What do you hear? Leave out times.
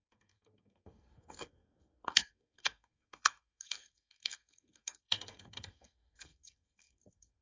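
Hands handling a plastic makeup palette case and a small clay container.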